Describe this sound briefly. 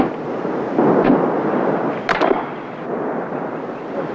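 Steady outdoor noise like wind and surf, broken by a few sharp clicks or snaps.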